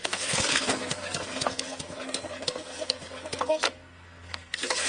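Briggs & Stratton engine on a Victa Super Mulcher lawn mower being pull-started: a busy mechanical rattle for about three and a half seconds, a short lull, then a second go near the end. The engine does not start and keep running, a stubborn no-start that in the end needed starting fluid sprayed into the carburettor.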